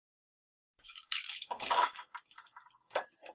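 Dead silence for about a second, then rustling and light clinks of glass as objects are moved about and set down on a tabletop among glass vases.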